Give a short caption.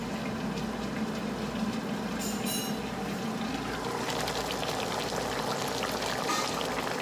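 Beef pochero stew simmering in a pan, a steady bubbling hiss.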